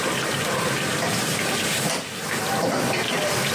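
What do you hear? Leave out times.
Hot oil sizzling and crackling in a wok as crackers deep-fry, a continuous hiss with fine pops that dips briefly a few times.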